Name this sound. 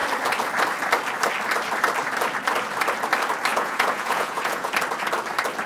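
audience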